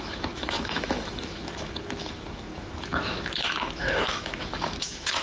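Mouth sounds of someone eating jelly from a stick sachet: short wet clicks and smacks. They are sparse at first and come thick and loud in the second half.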